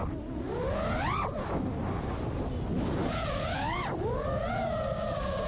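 FPV drone's motors whining, the pitch swooping sharply up and back down with throttle about three times, then holding a steady high whine for the last second or so. Low wind rumble on the drone's camera runs underneath.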